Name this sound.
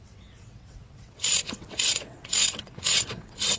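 ratchet wrench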